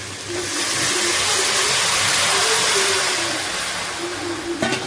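Water poured into a hot kadai of sautéed vegetables, hissing and sizzling as it hits the pan. The hiss swells about half a second in and dies away over the next few seconds, with a single knock near the end.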